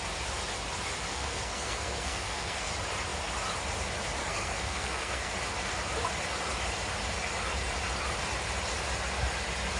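Steady, even rush of running water in a koi pond, with a low rumble underneath.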